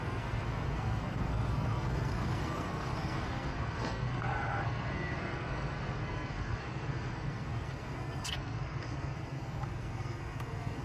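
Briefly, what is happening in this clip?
Road traffic.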